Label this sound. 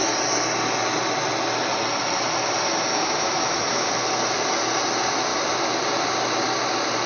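CNC router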